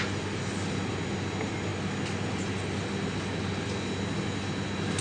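Steady hum of an airliner cabin's ventilation with constant low tones. Just after the start comes a short swish of a quilted nylon puffer jacket being swung on, with a few faint clicks later.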